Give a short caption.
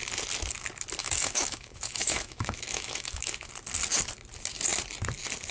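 Foil wrappers of 2015 Topps Valor football card packs being torn open and crinkled by hand, in quick, irregular bursts.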